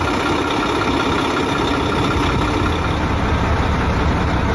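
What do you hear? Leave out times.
A 2011 Mack semi truck's diesel engine idling steadily.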